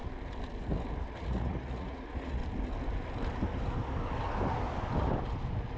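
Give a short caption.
Wind buffeting the microphone of a moving bicycle, a steady low rumble.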